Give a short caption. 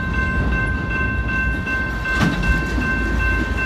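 Freight train flatcars rolling past with a steady low rumble, joined by a constant high-pitched ringing tone.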